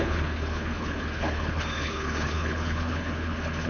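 Skid steer engine running steadily in the distance, a constant low drone as the machine drives off.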